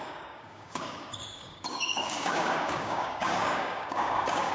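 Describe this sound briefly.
Racquetball rally: the hollow rubber ball cracks off racquets, the front wall and the floor in a quick irregular series of sharp hits, each ringing in the echo of the enclosed court, with a few short high squeaks in between.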